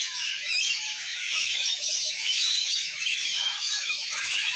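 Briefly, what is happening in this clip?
Many caged songbirds chirping and calling over one another in a dense, continuous high-pitched chatter.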